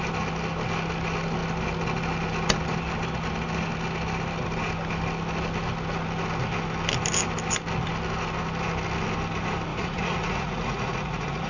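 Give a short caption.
A steady low hum with a few brief, scattered clicks and light clinks.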